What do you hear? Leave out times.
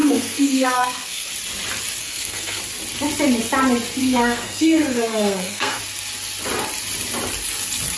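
Nectarine halves sizzling in butter in a frying pan.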